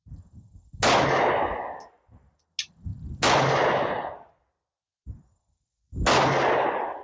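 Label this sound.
pistol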